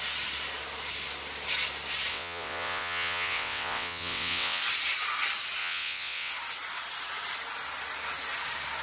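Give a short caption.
Dry ice (CO2) blasting nozzle running continuously, a loud steady hiss of compressed air and ice pellets striking the steel undercarriage, with a low hum beneath.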